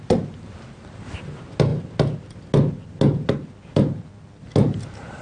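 Pen-style stylus tapping against the glass of a large touchscreen display as numbers are written on it: about nine sharp knocks, irregularly spaced, each with a short ring.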